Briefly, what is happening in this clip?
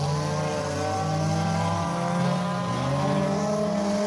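Several figure-8 race cars' engines running hard at once, their pitches rising and falling over and over as the cars accelerate and back off through the turns.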